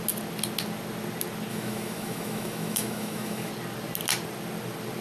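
Small sharp metallic clicks, about seven at irregular intervals, the loudest around two and a half and four seconds in: a short hook pick and tension wrench working the spool pins of a Papaiz euro cylinder lock, pins clicking as they set.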